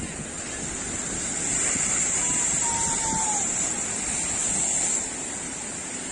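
Ocean surf breaking and washing over rock ledges, swelling in surges, with wind buffeting the microphone. A single short tone, falling slightly, sounds about halfway through.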